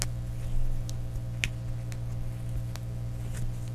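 Hands braiding a section of hair, giving a few faint scattered clicks and crackles about once a second over a steady low hum.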